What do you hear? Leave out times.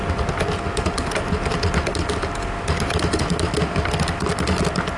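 Typing on a computer keyboard.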